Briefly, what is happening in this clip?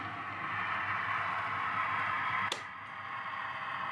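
OO gauge model train running: the locomotive's electric motor and gears whirring and the wheels running on the track, continuous throughout.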